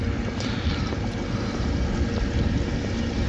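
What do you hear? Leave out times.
Steady low rumble of outdoor background noise.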